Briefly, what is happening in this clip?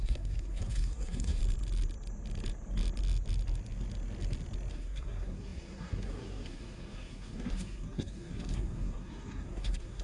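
Mountain bike being ridden along a dirt trail: a steady low rumble of wind on the microphone and tyres on the dirt, with frequent clicks and rattles from the bike.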